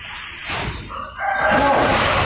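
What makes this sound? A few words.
rooster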